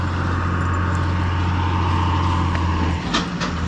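A steady low mechanical hum, like an engine or traffic, with a short dip and two sharp clicks a little after three seconds in.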